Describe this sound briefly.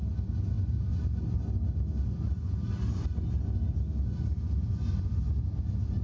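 Steady low mechanical rumble from a slingshot thrill ride while the riders sit strapped in before launch.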